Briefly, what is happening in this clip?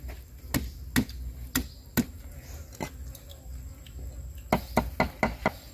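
Knife chopping a minced meat filling on a thick wooden chopping board: scattered single strokes.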